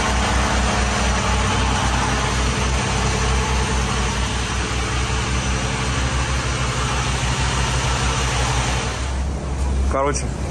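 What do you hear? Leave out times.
Motor yacht's inboard engines running under way, a loud steady low drone heard from inside the hull.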